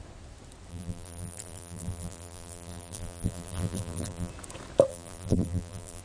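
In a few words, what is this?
wood fire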